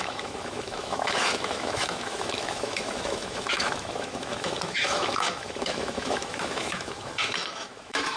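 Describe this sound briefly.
Water boiling in an aluminium pot of blanching spinach, a steady bubbling hiss.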